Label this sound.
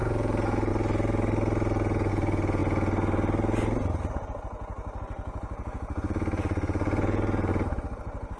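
motorcycle engine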